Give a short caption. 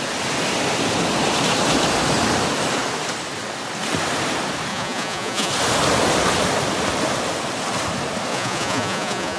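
Ocean surf washing onto a sandy beach.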